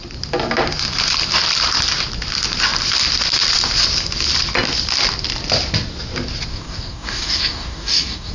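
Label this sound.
plastic bag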